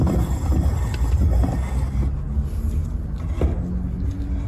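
Plastic car side-mirror housing being handled and set into a bench vise: a few light knocks and clicks, one sharper about three and a half seconds in, over a low steady hum.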